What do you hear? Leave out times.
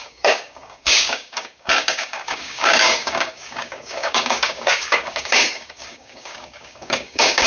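Plastic snap clips of a Lenovo ThinkCentre M820z all-in-one's back cover popping loose one after another as the cover is pulled off by hand. It makes a string of sharp snaps at irregular intervals, with plastic rubbing between them.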